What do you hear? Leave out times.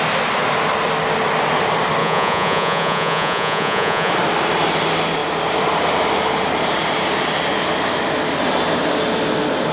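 Rolls-Royce Trent XWB engines of an Airbus A350-900 running at taxi thrust as the jet rolls past: a steady jet rush and whine with a low humming tone.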